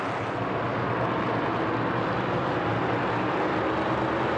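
Field of dirt-track stock cars running together on the oval, a loud steady engine drone.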